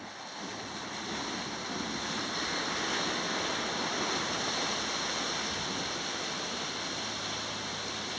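Sea waves surging and breaking over shoreline rocks, a steady rushing wash that swells about one and a half seconds in.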